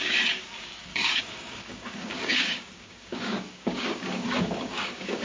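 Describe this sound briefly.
A metal spoon stirring and scraping garlic-ginger paste and browned onions as they fry in a large aluminium pot.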